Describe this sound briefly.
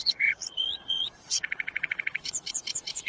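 Common nightingale singing.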